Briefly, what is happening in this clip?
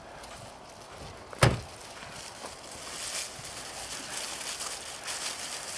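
A vehicle's engine running as it moves to roll the tyres fully into textile AutoSock snow socks.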